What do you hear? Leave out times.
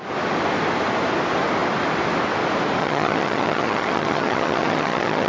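Large waterfall running: a steady, loud rush of falling water.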